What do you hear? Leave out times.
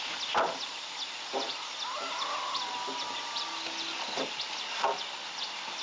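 Wooden beams knocking.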